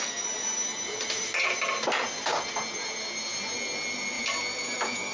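Repaired Bosch washing machine running on test with a steady high whine, during a drain and spin run. Three loud knocks or clanks come close together about one and a half seconds in.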